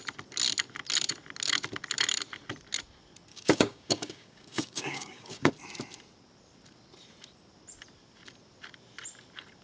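Metal clicking and rattling as a bolt is unscrewed from a T-nut set in wood: quick runs of clicks for the first few seconds, three louder clinks around the middle, then only faint ticks.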